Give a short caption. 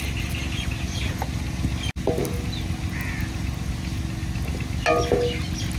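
Curry at the boil in a kadhai over the fire, a steady low rumble, with faint bird calls in the background.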